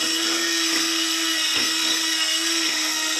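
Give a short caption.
Electric hand mixer running at a steady pitch, its beaters churning flour and water into batter.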